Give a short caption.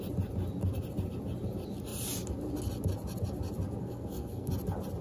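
Graphite pencil scratching on paper in many quick, short strokes, drawing fine lines of grass.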